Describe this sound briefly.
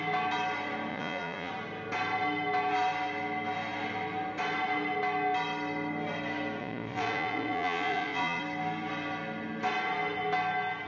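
Church bells pealing.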